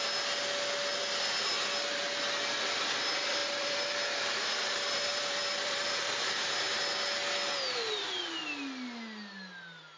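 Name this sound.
vacuum cleaner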